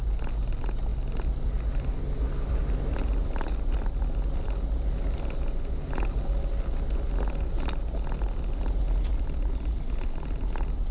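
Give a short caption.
A vehicle driving on a rough gravel road: a steady low rumble of engine and tyres, with frequent knocks and rattles from bumps.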